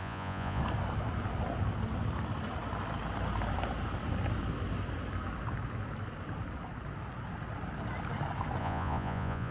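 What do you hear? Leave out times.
A van driving past over a cobbled street.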